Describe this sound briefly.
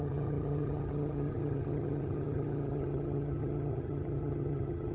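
2024 Honda NC750X's parallel-twin engine and exhaust running steadily while the bike is ridden, the engine note stepping to a new pitch a few times as the revs change.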